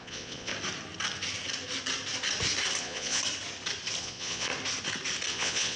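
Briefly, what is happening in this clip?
Black chart paper crackling and rustling in short, irregular bursts as it is handled and cut to trim off the excess.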